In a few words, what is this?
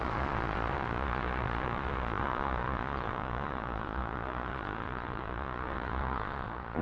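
jet engine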